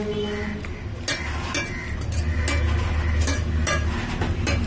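A metal spoon stirring cooked prawns in ghee gravy inside an aluminium pressure cooker pot, with about six sharp clinks and scrapes against the pot.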